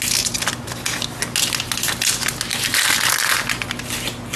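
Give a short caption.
Foil pouch of ZINK photo paper being opened and handled, its foil crackling and crinkling in irregular bursts.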